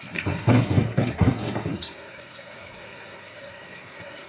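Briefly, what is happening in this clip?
Kofta pieces frying in hot oil, a steady sizzle.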